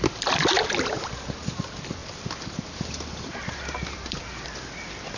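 Pond fish feeding on bread at the water surface: a splashy burst near the start, then scattered soft smacks and pops of mouths at the surface, with one sharp click about three and a half seconds in.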